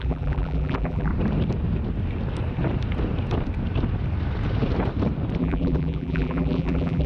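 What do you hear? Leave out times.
Wind buffeting the microphone of a camera on a moving scooter, with the scooter's running motor and road noise underneath.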